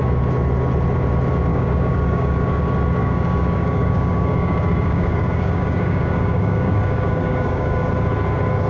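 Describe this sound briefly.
A 2011 New Flyer D60LFR articulated bus's Cummins ISL9 diesel engine running steadily at freeway speed, heard inside the cabin: a loud low drone with several steady whining tones above it and road noise.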